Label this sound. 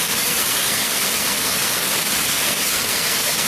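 rain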